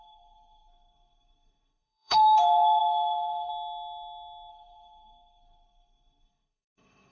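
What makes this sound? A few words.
chime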